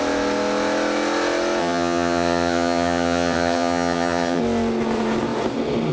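Dodge Ram SRT-10's 8.3-litre Viper V10 pulling at full throttle on a chassis dyno, revs climbing steadily under load. About four seconds in, the throttle shuts and the revs fall away quickly.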